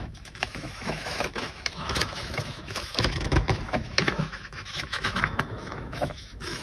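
Pages of a Hobonichi planner being leafed through by hand: a faint, irregular run of soft paper flicks and rustles.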